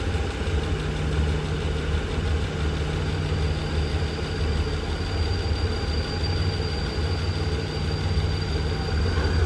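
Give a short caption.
Diesel locomotive engine running with a steady low drone while the train moves slowly through the yard; a faint high whine comes and goes above it.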